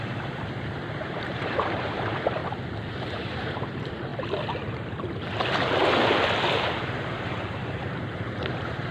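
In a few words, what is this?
waves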